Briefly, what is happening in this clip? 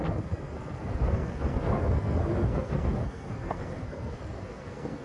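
Hurricane wind gusting with rain.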